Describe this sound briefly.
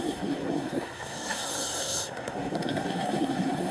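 Underwater scuba breathing.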